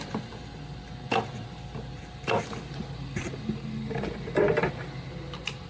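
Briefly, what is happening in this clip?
Handheld spot-welder probes firing on copper strip laid over nickel on a lithium-ion battery pack.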